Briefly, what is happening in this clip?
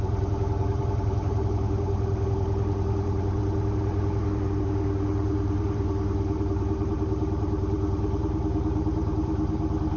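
Dodge Challenger T/A's V8 idling steadily through its exhaust shortly after a cold start, a deep, even burble.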